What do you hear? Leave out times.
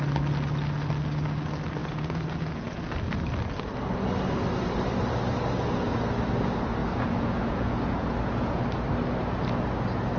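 Engines running at low speed, their hum shifting in pitch a few times, over steady outdoor noise.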